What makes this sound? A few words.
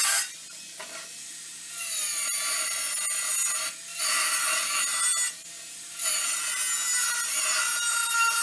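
angle grinder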